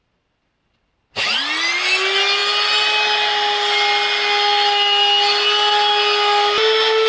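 Trim router switched on about one and a half seconds in, spinning up quickly to a steady high whine while its bit works the plywood. Near the end a click and the whine steps up a little in pitch.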